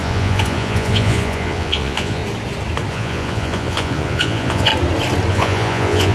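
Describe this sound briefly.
Low steady hum under scattered, irregular light clicks and ticks.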